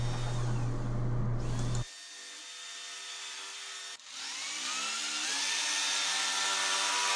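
Jigsaw (saber saw) cutting through pallet board, heard faintly. It cuts off suddenly about one and a half seconds in. After a short near-silent gap the motor comes back as a rising whine, speeding up, and then runs steadily.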